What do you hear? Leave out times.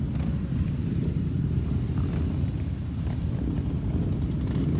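A pack of Harley-Davidson V-twin motorcycles running at low speed as they ride past in a group, a steady, dense low engine sound.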